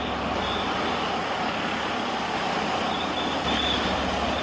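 Leopard armoured bridge-layer running as it drives slowly closer, a steady low engine rumble that grows louder about three and a half seconds in.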